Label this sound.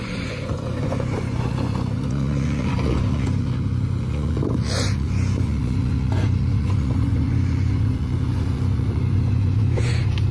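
jeep engine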